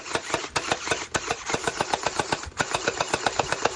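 Electric gel ball blaster (AEG) firing on full auto: its motor-driven gearbox cycles in a fast, even rattle of about ten shots a second.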